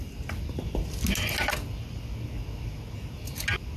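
A quick run of sharp metallic clicks a little over a second in, and one more click near the end: a socket ratchet and extension being handled on the valve-cover bolts.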